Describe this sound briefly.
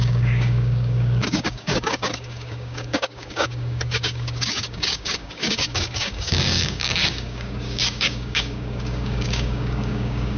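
Vinyl wrap film being cut free along the boat's gunnel with knifeless tape and the trimmed strip peeled off the hull.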